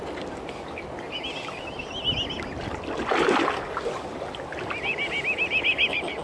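Bird calling: two rapid trilling runs of high, wavering notes, with a single louder, shorter sound in between about three and a half seconds in, over a steady low background hiss.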